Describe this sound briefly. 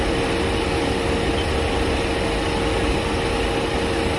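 Steady low rumble of an idling engine.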